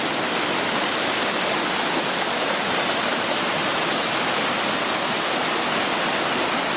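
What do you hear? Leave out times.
A waterfall rushing steadily as it drops down a rock cliff and cascades over boulders.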